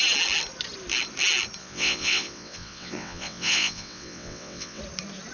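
Baitcasting fishing reel buzzing in short bursts as a hooked fish pulls against the bent rod: the longest burst, about half a second, comes at the start, and three or four shorter ones follow and thin out toward the end.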